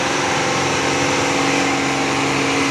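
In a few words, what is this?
truck engine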